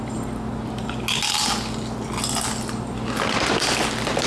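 Crisp crunching of a dip-laden tortilla chip being bitten and chewed, loudest about a second in, followed around three and a half seconds in by a run of lighter crackles like a plastic snack bag being rummaged.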